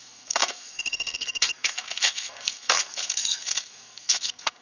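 Hand tools clinking and clattering together in a quick irregular run of sharp metallic knocks, with one short ringing tone about half a second in.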